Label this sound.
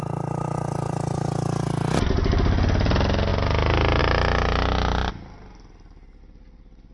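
motorcycle engine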